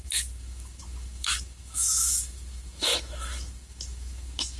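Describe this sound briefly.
Close-miked mouth sounds of eating a Glico Wings J-Cone ice cream in a black wafer cone.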